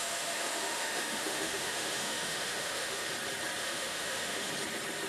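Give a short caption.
Band saw running steadily with its blade cutting through a small hardwood block.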